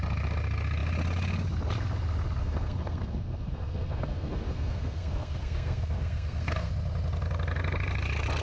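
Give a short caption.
Harley-Davidson Softail Deluxe V-twin running through Vance & Hines Straight Shots slip-on mufflers while riding, a loud steady low rumble. A few short knocks are heard here and there.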